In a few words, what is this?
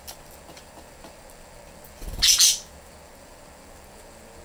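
budgie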